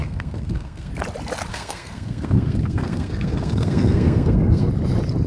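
Wind rumbling on the camera microphone, with water lapping and small splashes at the shoreline and scattered light clicks.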